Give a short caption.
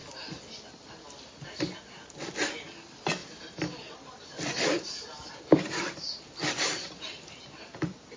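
Kitchen knife slicing raw pork on a cutting board: a run of irregular light knocks as the blade meets the board.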